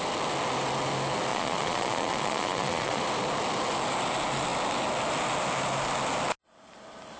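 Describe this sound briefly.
Rushing, churning water in wastewater aeration basins as the aerators stir it, with a faint low hum under it in the first part.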